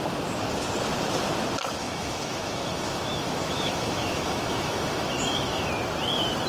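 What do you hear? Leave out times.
Steady outdoor background noise by a pond, with birds chirping now and then.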